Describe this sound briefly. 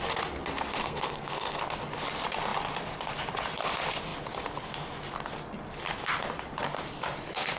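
Paper rustling and crinkling as a photograph and a paper envelope are handled.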